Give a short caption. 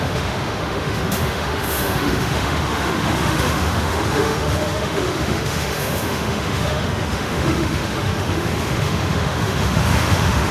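A long string of railroad tank cars rolling past, a steady rumble of steel wheels on rail with scattered clicks as the wheels cross the rail joints.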